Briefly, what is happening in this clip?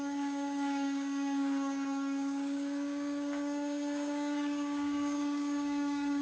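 Electric palm sander running steadily with a buzzing hum as it sands rust and flaking paint off a washing machine's sheet-steel frame.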